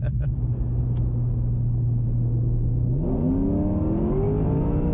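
Ford Mustang Mach 1's boosted V8 running steadily, then accelerating hard about halfway through, its note climbing for about two seconds before levelling off. This is a pull under boost to test the upgraded fuel pumps, with fuel pressure holding up.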